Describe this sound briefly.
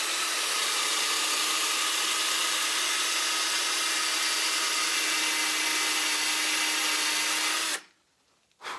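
Cordless drill boring into elm with a Forstner bit: the motor whine climbs in pitch as it spins up.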